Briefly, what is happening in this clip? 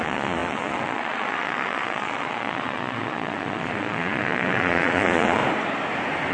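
Traffic passing on a busy street.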